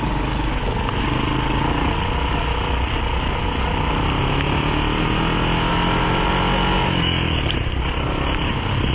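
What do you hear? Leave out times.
ATV engine running under way, its pitch rising and falling with the throttle, over a steady rushing noise.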